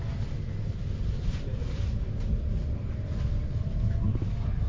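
Electric commuter train running, heard from inside the passenger carriage: a steady low rumble from the wheels and running gear, with a faint thin tone coming and going above it.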